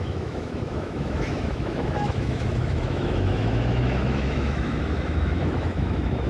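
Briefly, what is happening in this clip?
Motorcycle engine running while riding through heavy traffic, its low note rising and falling with the throttle, mixed with road and traffic noise from trucks being passed close by.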